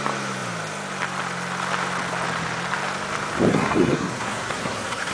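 Car engine humming, falling in pitch at first and then holding steady. About two-thirds of the way in, wind starts buffeting the microphone in gusts.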